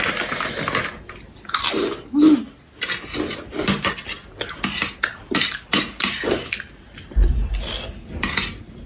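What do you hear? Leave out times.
A plastic snack packet crinkling as crunchy corn puffs are tipped out of it.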